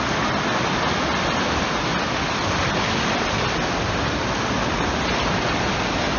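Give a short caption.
Atlantic Ocean surf.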